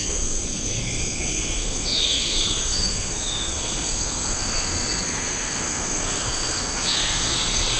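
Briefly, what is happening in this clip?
Tropical rainforest ambience: a steady high-pitched insect drone over an even hiss, with birds giving many short, downward-sliding calls again and again.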